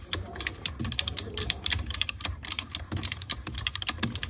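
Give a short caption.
Ratchet pipe-threading die stock cutting a thread on galvanized iron pipe: rapid, sharp clicking of the ratchet as the handle is worked back and forth, over a steady low hum.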